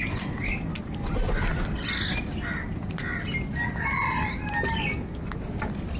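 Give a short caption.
A flock of house crows feeding, calling now and then.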